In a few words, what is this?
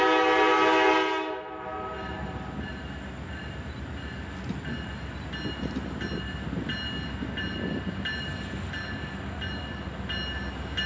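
train horn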